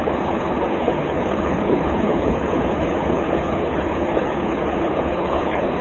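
Steady, even low rumble of a truck's engine idling, with no distinct knocks or changes.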